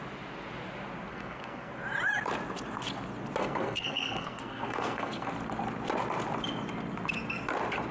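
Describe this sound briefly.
A tennis rally on a hard court.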